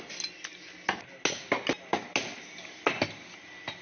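Meat cleaver chopping beef on a wooden chopping block: a run of sharp, irregularly spaced chops, about ten in all.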